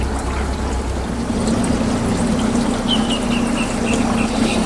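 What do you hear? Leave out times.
A boat under way.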